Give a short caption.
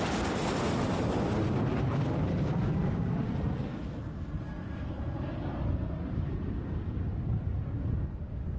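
Lockheed U-2's single turbofan jet engine on landing approach, passing low overhead: a high whine rises slightly in pitch as the aircraft nears.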